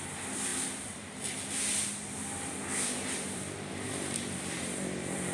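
Husqvarna 542RBS backpack brush cutter's two-stroke engine running at high speed. The 2.2 mm round nylon line swishes through short grass with each sweep, roughly once a second.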